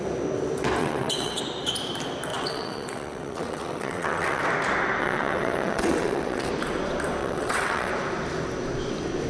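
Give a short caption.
Table tennis ball clicking off rubber paddles and bouncing on the table in rallies, with the chatter of many voices echoing in a large sports hall throughout.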